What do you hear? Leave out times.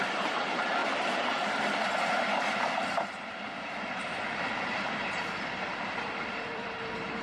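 Pakistan Railways passenger coaches rolling slowly past close by, their wheels clattering steadily over the rail joints.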